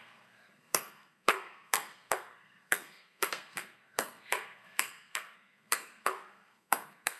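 Table tennis rally: the ball clicking against the paddles and the table in a steady run of about sixteen sharp hits, roughly two a second.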